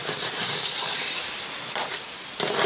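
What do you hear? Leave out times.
Purple cardstock being slid, pressed and rubbed against a plastic scoring board while it is scored for a small corner fold, with a rubbing hiss early on and several sharp taps and clicks.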